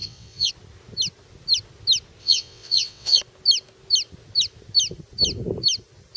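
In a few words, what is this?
chick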